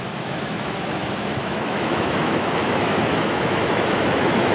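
Rain-swollen river rushing fast over rocks: a steady rush of floodwater, growing a little louder about two seconds in.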